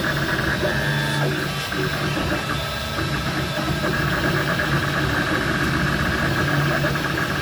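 MakerBot Replicator 2X 3D printer running a print: its stepper motors whir in held tones that shift in pitch as the extruder head and build platform move.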